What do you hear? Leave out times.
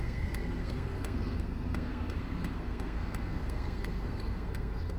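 Car driving, heard from inside the cabin: a steady low rumble of engine and road noise.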